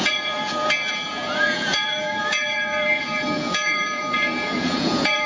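Steam locomotive bell ringing in slow, regular strokes about every second and a half, each stroke ringing on into the next, as the engine gets ready to pull out.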